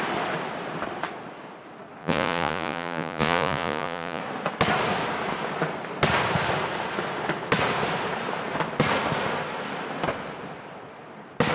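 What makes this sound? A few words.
fireworks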